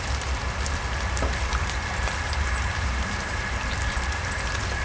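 Rain falling into a puddle: a steady patter of drops over a low rumble, cutting off suddenly at the end.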